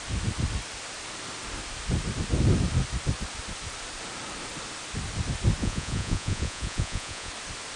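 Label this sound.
wind noise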